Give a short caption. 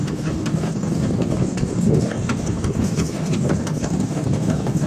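A 1910 Stanley Steamer steam car under way: a steady mechanical running sound with a fast, even ticking from its engine and running gear.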